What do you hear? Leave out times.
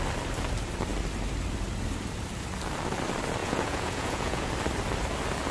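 Heavy rain falling steadily, an even hiss of rain hitting the ground.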